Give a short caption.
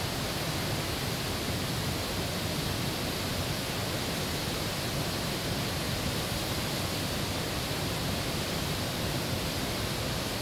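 Whitewater of the Potomac River's Great Falls rushing over rock ledges: a steady, unbroken wash of water noise.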